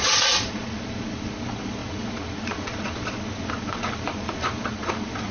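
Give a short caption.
A spoon clicking and scraping against a small tub while mayonnaise is stirred, over a steady low hum.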